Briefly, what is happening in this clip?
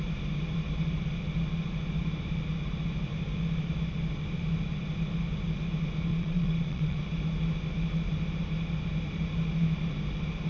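Piston engine and propeller of a light training aircraft droning steadily, heard from inside the cockpit.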